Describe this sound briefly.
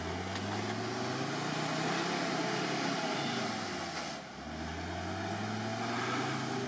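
Off-road 4x4's engine revving hard under load as it claws through deep mud on a diagonal, its rear differential lock not working.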